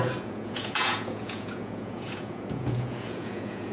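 A clothes hanger holding a shirt clinks once, sharply, about a second in, followed by faint rustling of the garment being handled.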